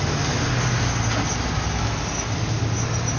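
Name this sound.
bus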